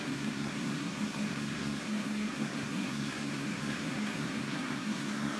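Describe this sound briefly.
Engine-driven inflator fan running steadily at constant speed, blowing cold air into a hot air balloon envelope during cold inflation.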